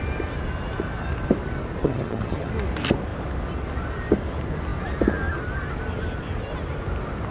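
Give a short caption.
Distant fireworks going off.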